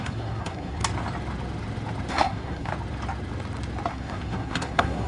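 Irregular light clinks and clicks of empty cans and bottles knocking together in a clear plastic bag as it is carried, with a few sharper knocks about two seconds in and near the end, over a faint steady low hum.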